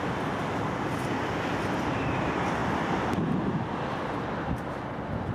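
Steady rushing outdoor noise with no voices, sounding duller from about three and a half seconds in.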